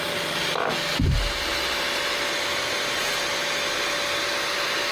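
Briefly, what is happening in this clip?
Anycubic i3 Mega 3D printer running a print after its upgrade to low-noise fans and TMC2208 stepper drivers: a steady fan whir with a constant whine, and under it the low, shifting hum of the stepper motors as the head and bed move. Two sharp clicks.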